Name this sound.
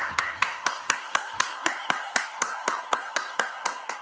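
clapping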